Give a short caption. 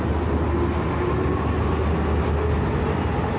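A passing vehicle: a steady low rumble with a faint whine that rises slowly in pitch.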